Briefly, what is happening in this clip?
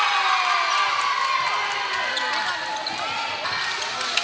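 A basketball being dribbled on a wooden gym floor during play, with repeated bounces and the voices of players and onlookers in the hall.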